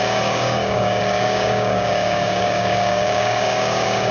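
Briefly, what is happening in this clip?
Lifted pickup mud truck's engine held at high revs, its pitch wavering up and down as the big mud tyres spin in deep mud without moving the truck: the truck is stuck.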